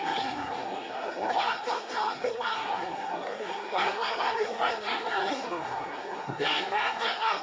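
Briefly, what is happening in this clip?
Many people praying aloud at once: a steady babble of overlapping voices in a reverberant hall, with women praying into microphones amplified above the rest.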